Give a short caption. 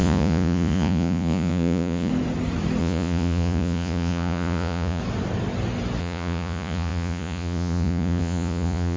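Steady roadside traffic: motorcycles and cars passing with engines running.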